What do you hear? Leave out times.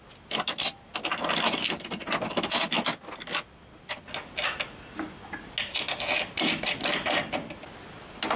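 Metal parts being handled and fitted on a lathe headstock's bearing housing: irregular clinks, clicks and short scrapes of bolts and clamps against the steel.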